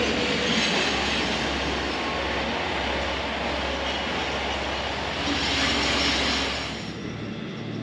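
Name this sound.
diesel train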